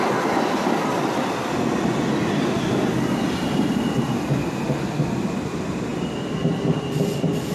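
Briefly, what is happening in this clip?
R68A subway train braking to a stop alongside the platform.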